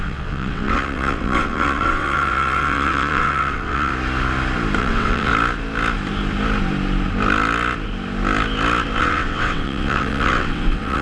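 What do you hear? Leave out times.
Quad ATV engine revving up and down on a gravel dirt track, its pitch repeatedly rising and falling with the throttle.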